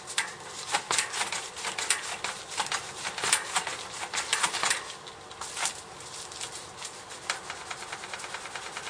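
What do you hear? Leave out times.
Mountain bike being handled and compressed on its front suspension fork, giving irregular clicks, knocks and rattles.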